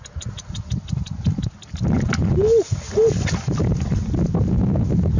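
Fish thrashing in a mesh dip net as they are tipped into a plastic bucket: a quick run of light slaps and ticks, about six a second, that fades out. A low rumble of wind on the microphone runs under it. A little past the middle come two short cries that rise and fall.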